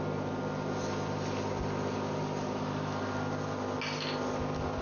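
Olive oil and flour sizzling and bubbling in a stainless steel pan with freshly added grated garlic, over a steady low hum. About four seconds in, the spatula knocks once against the pan.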